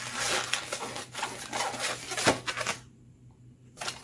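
Latex modelling balloon being twisted and handled, the rubber rubbing against itself and the hands, with a sharp click about two and a half seconds in; the rubbing dies down after about three seconds.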